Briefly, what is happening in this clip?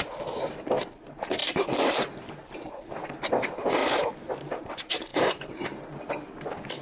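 Close-up eating sounds: noodles slurped and spoonfuls of corn soup sipped.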